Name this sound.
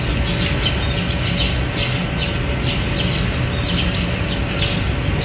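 birds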